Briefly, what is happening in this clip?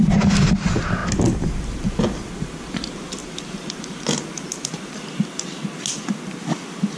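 Small plastic Lego pieces being handled and pressed together: scattered sharp clicks and light rattling.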